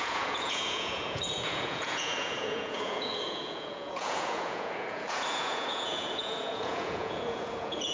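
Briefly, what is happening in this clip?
Badminton shoes squeaking in many short, high chirps on a sports hall floor, mixed with sharp strokes of racket hits on the shuttlecock and footfalls during a doubles rally.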